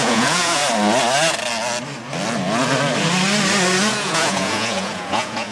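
Motocross motorcycle engine revving hard, its pitch climbing and dropping again and again as the rider opens and closes the throttle.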